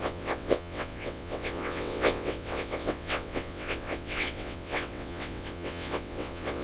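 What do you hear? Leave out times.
Close-miked chewing of a large mouthful of pork-belly-wrapped rice ball (nikumaki onigiri): a steady run of short mouth clicks as the bite is chewed.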